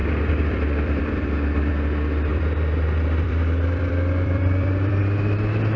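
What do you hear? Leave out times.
Kawasaki Z750S inline-four motorcycle at road speed, heard with heavy wind rush over the onboard microphone.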